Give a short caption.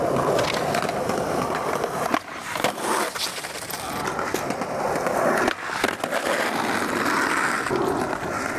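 Skateboard wheels rolling on asphalt and concrete, with repeated sharp clacks of the board popping, landing and slapping the pavement during kickflip attempts over a small gap, some of which end in falls.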